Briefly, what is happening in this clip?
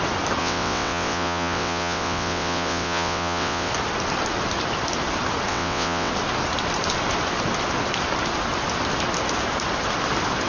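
Steady rain falling on wet tarmac, an even hiss with many small, sharp drop ticks scattered through it.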